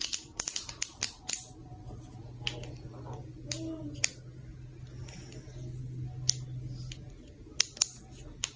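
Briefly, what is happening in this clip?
Plastic pop tube (corrugated fidget tube) being stretched and bent, giving many sharp, irregular clicks and pops.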